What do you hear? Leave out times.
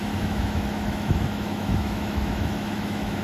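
Case IH Quadtrac 470 diesel engine running steadily while the folded wings of a John Deere 2310 mulch finisher are lowered hydraulically for field work. The lowering sets off a string of metal clanks and rattles from the frame and tool bars.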